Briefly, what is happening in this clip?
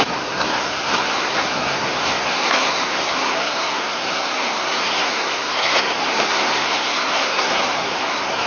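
Rough storm sea surging and breaking on a rocky shore, with strong wind.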